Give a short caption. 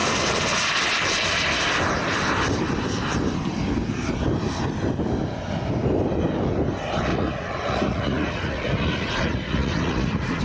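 Turbine engine of a radio-controlled F-16 model jet at high power on takeoff.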